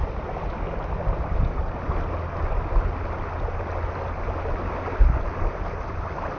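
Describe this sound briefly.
Shallow mountain river rushing steadily over a rocky bed.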